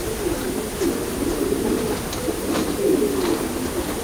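Domestic racing pigeons cooing, several low wavering coos overlapping without a break, with a few faint clicks among them.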